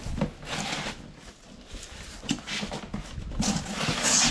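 Cardboard shipping box and its packing being handled and pulled open: irregular scraping and rustling in several bursts, the longest and loudest near the end.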